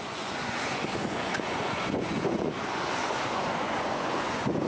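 Steady rush of road traffic, vehicles passing close by, swelling over the first second, with some wind on the microphone.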